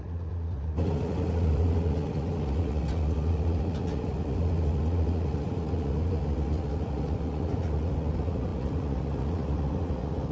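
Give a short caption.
Combine harvester running while it cuts paddy.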